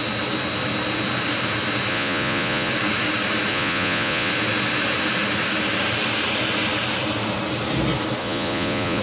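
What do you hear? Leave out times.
Steady rushing hiss of moving air from workbench equipment.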